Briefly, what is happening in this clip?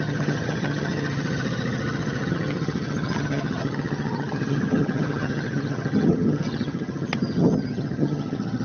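An engine idling steadily with a low, even hum.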